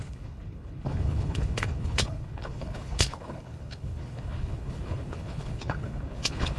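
Small kindling fire just catching, crackling with a handful of sharp pops and snaps, over a low rumble that starts a second or so in.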